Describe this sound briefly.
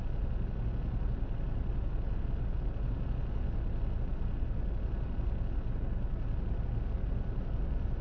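Car driving in city traffic: a steady low road and engine rumble that eases as the car slows.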